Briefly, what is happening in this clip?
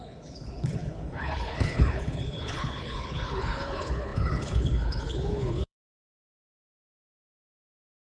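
The sound of an indoor volleyball match in a large, echoing hall: players' and spectators' voices calling, with the sharp smacks of the ball being struck and short high squeaks.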